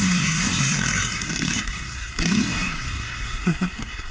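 CFMOTO CForce 450S ATV engine revving up and down as the quad churns through deep mud, with a hiss of spray and clatter over it. Near the end the sound changes to a steadier, evenly pulsing engine note.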